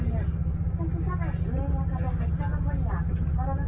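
Diesel railcar running along the line, a loud steady low rumble of engine and wheels heard from on board, with people talking over it throughout.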